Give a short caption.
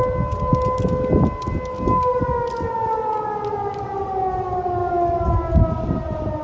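Mechanical fire siren sounding its noon blast.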